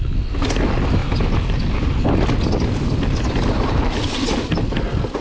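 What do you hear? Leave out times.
Mountain bike riding fast down a dirt forest trail: wind buffeting the microphone over the rumble of tyres on the ground, with frequent clicks and rattles from the bike over roots and bumps.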